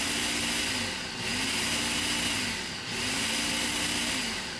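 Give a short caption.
A Ninja blender blending a thick green smoothie, after a few knocks as the jar goes onto the base.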